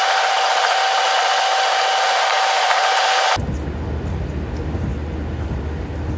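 A steady hiss with a faint steady whine, which gives way abruptly about three and a half seconds in to the low rumble of a car cabin on the move.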